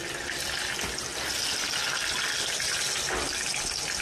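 Cooking oil sizzling in a frying pan as plantain slices wet from adobo water fry a second time for tostones; the sizzle grows louder about one and a half seconds in.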